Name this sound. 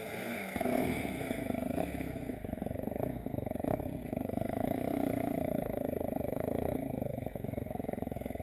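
motorcycle engine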